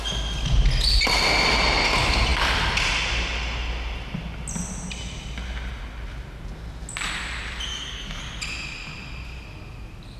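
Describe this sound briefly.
Badminton racket strikes on a shuttlecock during a doubles rally, a string of sharp hits with short ringing tones, echoing in a large indoor hall.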